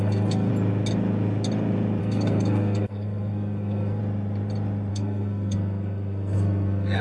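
A 4WD's engine running steadily under load as it climbs a steep gravel track, a low even hum. Just under three seconds in it breaks off abruptly for an instant and carries on a little quieter.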